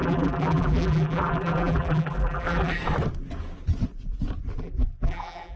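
Mountain bike rolling over a dirt trail, with wind rushing over the microphone and the bike rattling. About three seconds in the noise drops away to scattered clicks and knocks.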